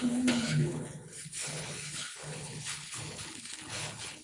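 Egg omelette sizzling on a flat iron tawa over a gas flame, with a metal spoon scraping and pressing it against the pan.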